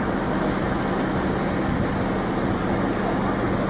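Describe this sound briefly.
Road traffic: motor vehicles running on the road.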